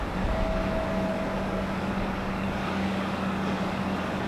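JR Shikoku 7200-series electric train pulling slowly into the platform to stop: a steady low hum, with a brief higher tone about half a second in.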